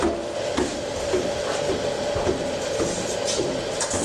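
Scattered light knocks and clatter over a steady background hum as dried black mushrooms are dropped by hand into a stainless steel cooking pot.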